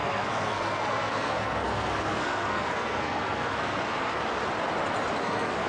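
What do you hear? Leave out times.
Steady roar of freeway traffic, an even rushing noise that holds constant with no distinct passes or pauses.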